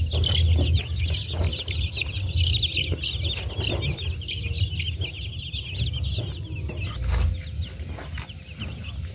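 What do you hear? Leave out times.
A flock of young chicks peeping, with many short high chirps overlapping densely.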